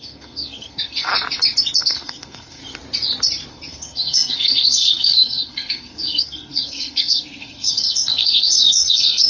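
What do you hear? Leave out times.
A flock of European goldfinches twittering.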